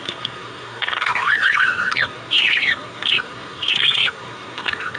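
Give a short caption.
Budgerigar sleep-talking.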